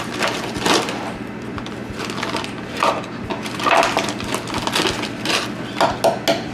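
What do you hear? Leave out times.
Plastic zip-top bag crinkling and rustling as it is handled, with irregular sharp crackles and clicks coming in clusters.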